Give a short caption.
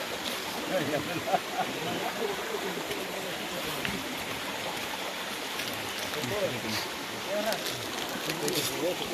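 Shallow stream running steadily over rocks, with men's voices faintly chattering at times.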